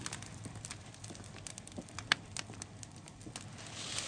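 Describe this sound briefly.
Log fire crackling, with sharp irregular pops and snaps.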